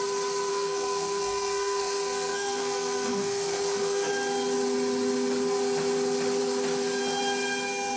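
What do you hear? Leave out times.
The spindle of an OMNI 1325 CNC router runs with a steady whine of several held tones. A fine engraving bit cuts a groove into a board, adding a hiss of cutting noise.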